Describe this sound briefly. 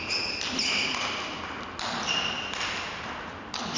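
A table tennis rally.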